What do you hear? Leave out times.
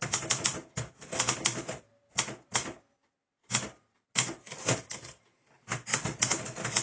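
1948 Hermes 2000 manual portable typewriter being typed on: rapid runs of typebar strikes in spurts, with short pauses between them.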